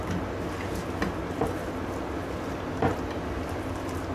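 Bare hand rubbing dry seasoning into raw chicken wings in a baking dish: soft, wet squishing of skin and meat, with a few sharp knocks as pieces hit the dish, the loudest about three seconds in.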